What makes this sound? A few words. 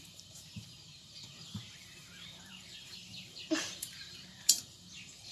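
bird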